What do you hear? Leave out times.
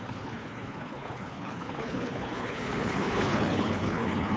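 Cars driving past on a quiet residential street, their sound swelling and fading several times.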